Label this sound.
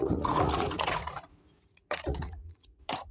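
plastic toys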